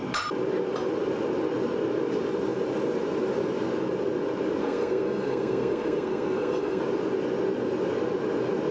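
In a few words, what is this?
hammer and anvil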